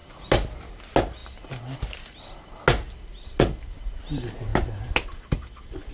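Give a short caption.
Heavy knife chopping mutton on a chopping block.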